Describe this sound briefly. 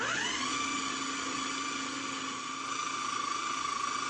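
Electric food processor motor whirring up to speed with a rising whine.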